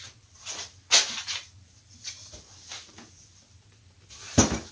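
Wooden knocks from a small upholstered rocking chair with new wooden rockers being handled on a workbench: one knock about a second in, then a louder thud near the end as the chair is set down upright.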